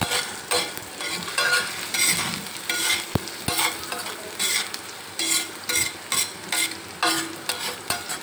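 Spatula stirring and scraping chopped onions and green chillies frying in oil on a tawa, with a steady sizzle under quick repeated strokes, about two a second. Two sharp clicks about three and a half seconds in.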